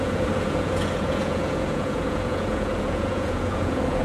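Diesel engine driving a concrete block machine's hydraulic pump, running steadily at an even pace, with a steady hum and a steady mid-pitched tone over it.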